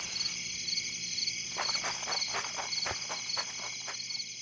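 Foley footsteps walking through mud: one step at the start, then a run of steps about every quarter to half second from around two seconds in. Behind them is a steady bed of chirping crickets.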